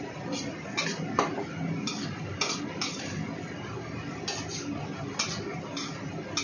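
Metal spatula scraping and clinking against a stainless steel wok while vegetables are stir-fried, with a low sizzle underneath. The sharp clinks come at irregular moments, about a dozen in all.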